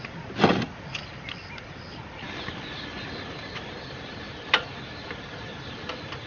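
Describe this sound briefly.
Scattered clinks and sharp knocks of cookware being handled on a wooden camp-kitchen box with a gas burner.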